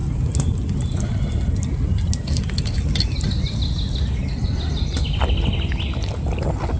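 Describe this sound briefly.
Woodland ambience.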